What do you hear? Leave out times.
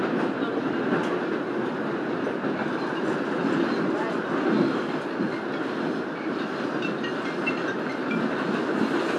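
R62A subway car running along the track, heard from inside the car: a steady rumble of wheels on rail with occasional faint clicks.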